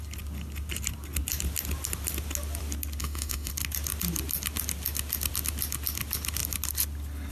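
Rapid, irregular metallic clicking of a lock pick being rocked in the pin-tumbler keyway of a brass Abus 83/40 padlock under tension, starting about one and a half seconds in and stopping shortly before the end. A low steady hum runs underneath.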